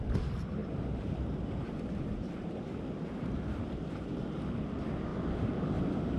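Ocean swell surging and washing over a rock platform, with wind buffeting the microphone.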